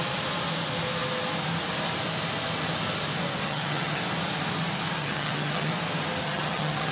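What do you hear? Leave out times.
Loud, steady assembly-line machinery noise that changes abruptly a few times.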